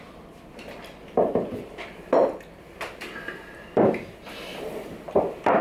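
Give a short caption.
Ceramic serving bowls and plates being set down on a table: a series of irregular clinks and knocks, about seven or eight in all.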